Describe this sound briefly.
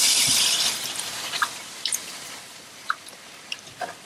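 Milk poured into a hot frying pan of floured, sautéed vegetables.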